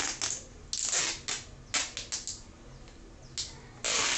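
Clear adhesive tape being pulled off the roll and pressed around a head. Short tearing rasps come in a cluster during the first half, and a longer ripping hiss comes about four seconds in.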